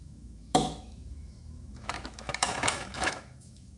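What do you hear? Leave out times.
Hard plastic parts of a handheld mini spray fan being handled and pried apart: scattered clicks, knocks and short rustles.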